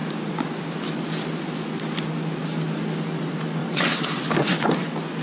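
A page of a hardcover picture book being turned by hand: a short paper rustle and a couple of soft flaps about three and a half to four and a half seconds in, over a faint low steady hum.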